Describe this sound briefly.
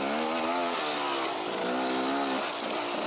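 Beta Xtrainer two-stroke dirt bike engine being ridden.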